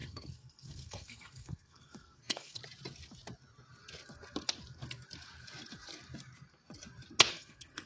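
Wood fire crackling and popping as a metal poker stirs and knocks the burning logs and embers, with one sharp crack near the end.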